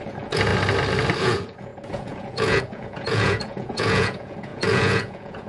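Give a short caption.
Electric jug blender motor running in pulses while blending a jug of roasted tomato sauce: a short burst.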